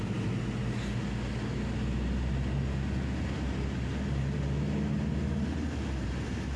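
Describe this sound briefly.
Passenger van's engine and tyre noise heard from inside the cabin while it drives in traffic. The engine hum rises and falls in pitch as the van speeds up and slows.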